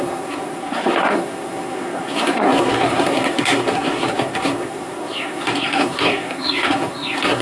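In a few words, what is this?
typewriter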